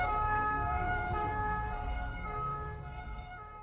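Police car siren sounding in steady tones that change pitch step by step, fading away toward the end.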